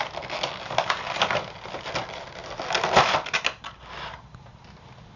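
Clear thin plastic blister-pack tray crinkling and crackling as it is pulled open and the parts are taken out, with a sharper crack about three seconds in. It goes quieter near the end.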